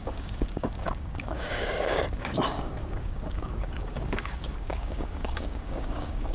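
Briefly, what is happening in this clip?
Close-miked eating by hand: chewing, lip smacks and small wet clicks as mouthfuls of rice and chicken curry are taken and eaten.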